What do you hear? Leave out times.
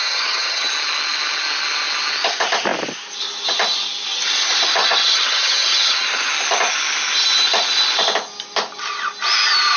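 Corded electric hand drill boring holes into thick hardwood, its motor whine wavering in pitch as the bit bites into the wood.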